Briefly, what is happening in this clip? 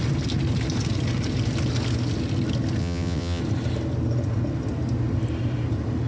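Boiled russet potatoes and their hot cooking water poured from a stainless steel pot into a plastic colander in the sink.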